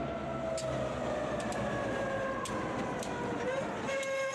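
Freight train of tank cars rolling slowly past over the rails: a steady high-pitched wheel squeal that sags slowly in pitch, with scattered metallic clanks. The squeal shifts about four seconds in, as the switcher locomotive comes up.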